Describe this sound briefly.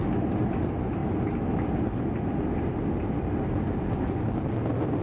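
Cabin noise of an Airbus A321neo with Pratt & Whitney geared turbofan engines landing and rolling out on the runway. A loud, steady engine and rolling rumble.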